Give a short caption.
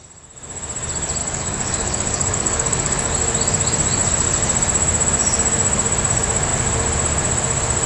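Insects trilling outdoors.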